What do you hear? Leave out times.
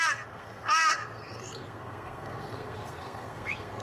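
A crow cawing.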